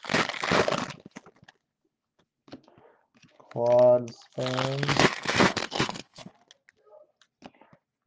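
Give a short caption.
Trading card packs and cards being handled.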